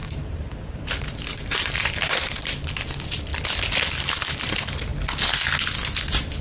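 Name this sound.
candy wrapper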